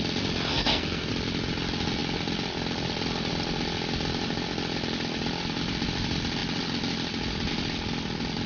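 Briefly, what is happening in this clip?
Radio-controlled model airplane's engine running at a steady idle.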